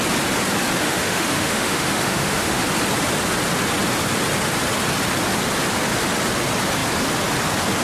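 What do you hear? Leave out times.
Steady, loud rush of a waterfall swollen by heavy rain, with muddy water pouring over rock ledges and running off in hillside streams.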